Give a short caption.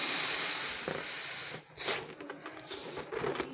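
A person blowing up a party balloon by mouth: long, hissing blows of breath into the balloon.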